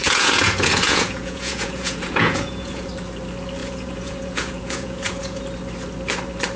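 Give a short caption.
A deck of tarot cards shuffled by hand.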